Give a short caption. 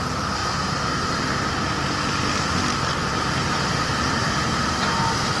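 Diesel engines of a Cat wheeled excavator and a Hyundai crawler excavator running steadily as they work a sand pile: a dense, even machine noise with a few thin steady whining tones above it.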